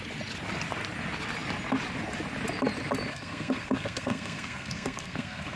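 Small fish and water dropping out of a banana-trunk trap into a plastic bucket: a quick cluster of sharp knocks and slaps around the middle, some with a dull thud.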